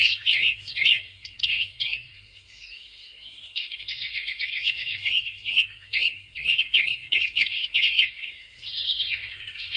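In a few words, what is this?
birds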